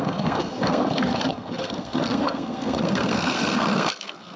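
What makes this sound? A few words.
bicycle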